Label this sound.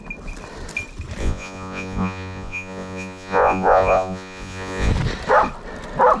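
dog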